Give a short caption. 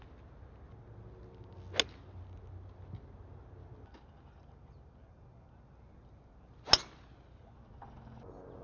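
Golf clubs striking balls off the tee.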